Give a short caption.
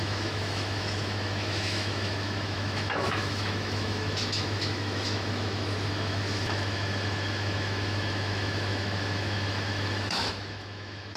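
A heavy 3 kg forged butcher's axe chopping through beef ribs into a wooden chopping block, in sharp single chops grouped in clusters of three and four. A steady low hum runs underneath.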